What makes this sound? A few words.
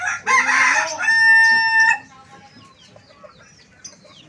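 rooster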